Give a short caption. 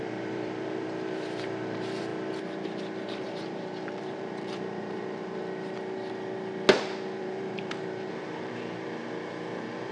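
Steady mechanical hum with a handful of sharp knocks spread through it.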